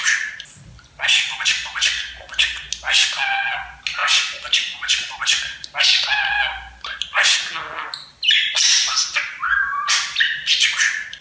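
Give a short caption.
Pet budgerigar chattering: a near-continuous run of quick, high-pitched warbles, chirps and squawks with only brief pauses.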